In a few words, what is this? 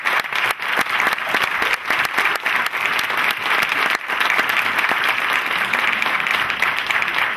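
audience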